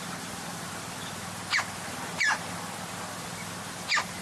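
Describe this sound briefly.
Young green woodpecker at its nest hole giving short, sharp calls, seven in all at irregular intervals, some in quick pairs, each a quick falling sweep.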